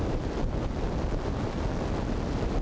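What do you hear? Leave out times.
Wind buffeting the microphone of a camera moving along a road: a steady rushing noise, heaviest in the low end.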